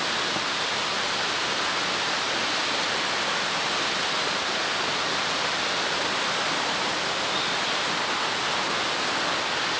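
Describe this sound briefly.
Steady, even hiss of outdoor background noise, unchanging and with no distinct events.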